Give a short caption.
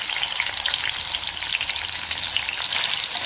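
Masala-stuffed small brinjals frying in hot oil in a stainless steel pan: a steady sizzle with fine crackling.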